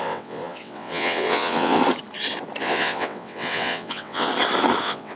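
Kalguksu noodles in broth being slurped in several hissy bursts of up to about a second, with quieter chewing between.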